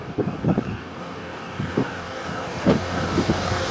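A motor vehicle's engine running steadily with a low hum, with scattered short knocks and a hiss that grows louder toward the end.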